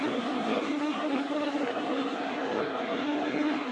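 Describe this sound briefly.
A pack of Legends race cars, each with a Yamaha motorcycle engine, racing around a dirt oval. Many engines run hard at once, their pitches rising and falling as the cars speed up and slow down.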